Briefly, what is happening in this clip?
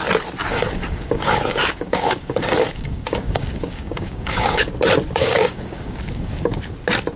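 Metal spoon stirring thick masa dough in an enamel bowl: irregular scraping strokes.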